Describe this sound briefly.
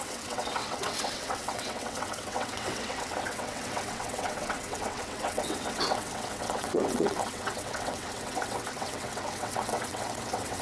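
Steady bubbling and crackling of a pot of liquid simmering.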